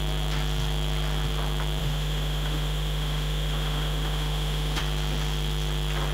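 Steady electrical mains hum in the sound system, with a faint steady high whine over it and a few faint clicks.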